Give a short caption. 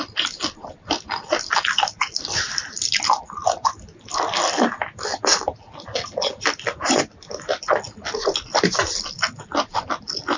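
Close-miked chewing of crunchy food, a dense, irregular run of crisp crunches and wet chews. The mouthful is rice with fried roselle leaves and bamboo shoots.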